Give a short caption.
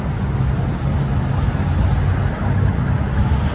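Cars moving on a city street: a steady rumble of engines and road traffic.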